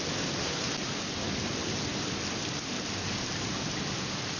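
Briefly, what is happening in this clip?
Heavy summer rain pouring steadily onto lawns and pavement.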